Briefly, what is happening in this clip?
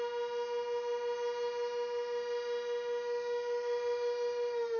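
Sentry 16V1T-B outdoor warning siren sounding a steady high tone that pulses in loudness.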